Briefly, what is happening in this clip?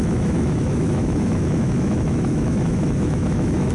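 Jet airliner cabin noise heard from a window seat: engines and airflow make a steady, loud, low-pitched noise that does not change.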